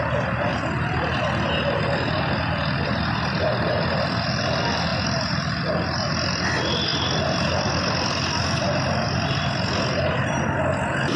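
Steady whirring rush of a huge flock of pigeons in flight, growing louder just before the end.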